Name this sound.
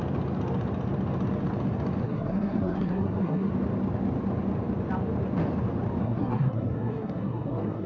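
boat engine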